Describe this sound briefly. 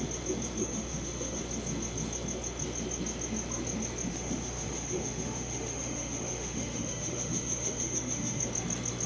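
A cricket chirping in a steady, high-pitched, finely pulsing trill, over a continuous low hum and bubbling noise from aquarium equipment.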